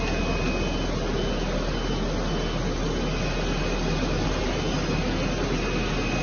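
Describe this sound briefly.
Plastic hose extrusion line running: a steady machine drone with a low hum and a faint high whine.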